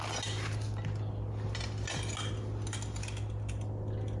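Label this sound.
casting tools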